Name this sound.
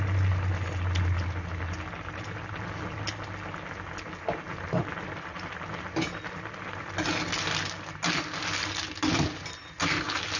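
stirring spoon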